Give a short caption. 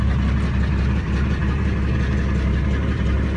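A 1964½ Ford Mustang's engine idling steadily, a low, even hum with no revving.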